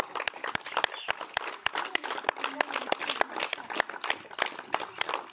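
Onlookers clapping and applauding, a dense, uneven run of sharp hand claps.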